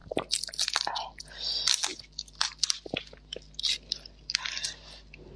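Close-up crackling and clicking of a large raw red prawn's shell being pulled apart and peeled by hand, mixed with wet mouth chewing.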